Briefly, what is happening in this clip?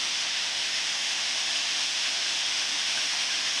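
Ornamental pond fountain, its spray falling back onto the water in a steady splashing hiss.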